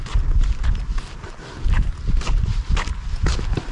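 Footsteps walking across a concrete path, an irregular run of short scuffing steps over a low, uneven rumble.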